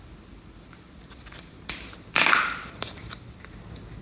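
Hard plastic clicking and a loud snap a little over two seconds in as a small clear plastic cup holding toy figurines is handled and opened, followed by light clicks of the figurines against the plastic.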